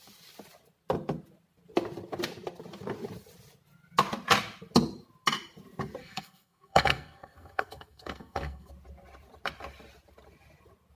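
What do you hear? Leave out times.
Handling of a small electric cooker being unpacked from a cardboard box: cardboard rustling and scraping, with a series of separate knocks and clinks as its stainless steel parts and body are lifted out and set down.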